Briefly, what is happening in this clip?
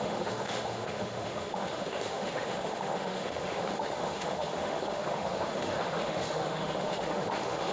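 A pot of sambar boiling on the stove, a steady bubbling.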